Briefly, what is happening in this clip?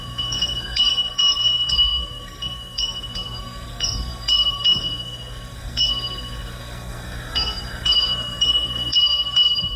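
Wind chimes or small hanging bells tinkling irregularly.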